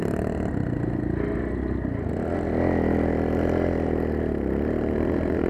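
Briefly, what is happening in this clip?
Enduro motorcycle engine running under throttle, heard close up from the bike itself, as it rides through snow.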